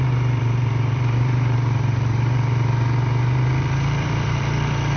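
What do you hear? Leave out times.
ATV engine running steadily at low speed on a dirt woods trail, its pitch dipping and rising a few times.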